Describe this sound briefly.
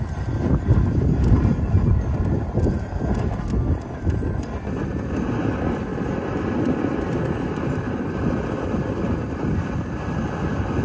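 Handheld butane blowtorch flame hissing steadily as it is held to charcoal in a chimney starter, under heavy wind noise on the microphone. A few sharp clicks sound now and then.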